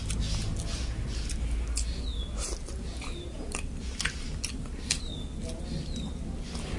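A person chewing instant noodles and boiled egg close to the microphone: irregular wet mouth clicks and smacks, several a second, over a steady low hum.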